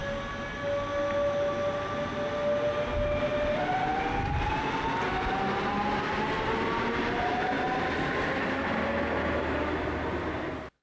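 A passenger train at a station two tracks away: a steady rumble with a held whining tone that, from about three and a half seconds in, gives way to several whines slowly rising in pitch. The sound cuts off suddenly near the end.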